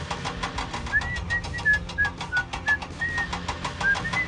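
Toy crane winch working: a rapid, even mechanical clicking, about seven clicks a second. From about a second in, a string of short high notes at changing pitch runs over it.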